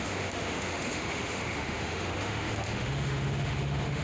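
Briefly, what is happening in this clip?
Fast-flowing creek current rushing steadily past the bank.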